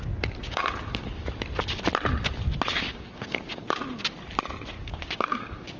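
Pickleball rally: paddles hitting the hollow plastic ball and the ball bouncing on the hard court, a string of sharp pops about once a second, with players' footsteps shuffling on the court.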